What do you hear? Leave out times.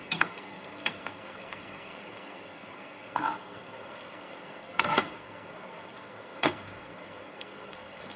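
A non-stick frying pan set down on an induction hob with a knock.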